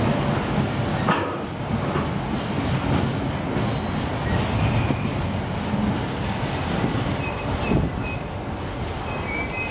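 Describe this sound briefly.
Empty freight flat wagons hauled by Class 86 electric locomotives rolling past on curved track: a steady low rumble and rattle.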